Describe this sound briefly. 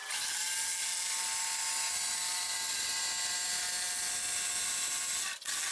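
Jigsaw cutting through steel sheet.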